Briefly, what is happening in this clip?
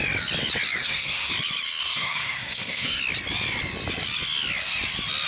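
A large flock of red-billed gulls calling constantly, many harsh squawking calls overlapping at once.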